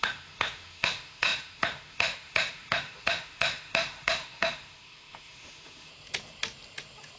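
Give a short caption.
Wooden club pounding split-bamboo fence stakes into the ground.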